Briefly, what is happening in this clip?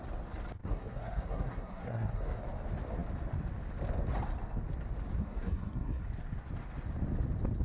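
Safari vehicle driving across the crater floor.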